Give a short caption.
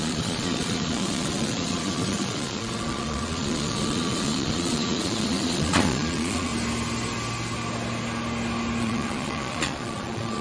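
Hydraulic metal baler running: a steady mechanical hum and hiss.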